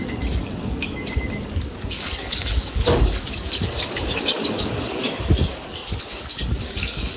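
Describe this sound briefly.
Hot oil sizzling and crackling in a cast-iron pot over a wood fire.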